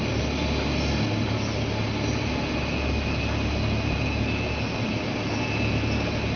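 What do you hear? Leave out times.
BOPP film printing and lamination line running, a steady machine drone with a strong low hum and faint, steady high-pitched whines.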